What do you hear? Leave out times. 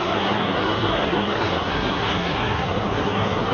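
Twin-engine jet airliner taxiing at low power: a steady engine rumble and hiss with a whine that sinks slowly in pitch, and a sweeping, hollow phasing in the tone as the aircraft moves.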